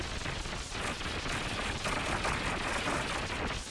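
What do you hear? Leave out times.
Harsh, heavily distorted crackling noise, loud and continuous, from digitally overdriven audio.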